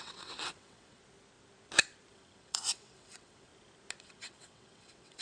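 Hand deburring tool's swivel blade scraping along the laser-cut edge of an aluminum panel for under a second, shaving off the burr and slag. A few sharp clicks follow, scattered over the next few seconds.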